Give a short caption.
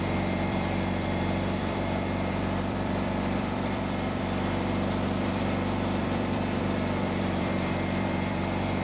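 John Deere 317 garden tractor engine running at a steady speed while the tractor pushes a front plow blade through snow.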